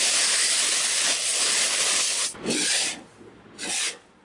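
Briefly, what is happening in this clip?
A metal lathe cuts a steel rod, giving a steady loud noise with a high whine.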